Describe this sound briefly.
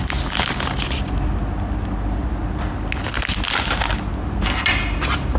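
Thin plastic cookie wrappers crinkling and rustling as wrapped cookies are handled and shuffled about in a tin, in irregular bursts.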